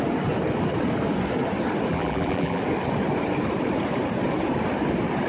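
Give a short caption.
Shallow mountain river rushing over a bed of rocks and stones: a steady, unbroken sound of flowing white water.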